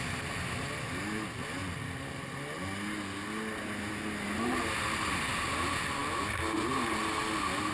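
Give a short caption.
Kawasaki SXR 800 stand-up jet ski's two-stroke twin engine, fitted with a TBM dry pipe and new carburettors, running under way and revving up and down.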